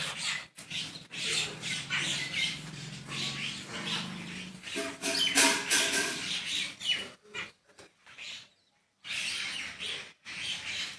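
A flock of common mynas calling, a dense chatter of squawks and chirps, with a short silent gap about eight and a half seconds in.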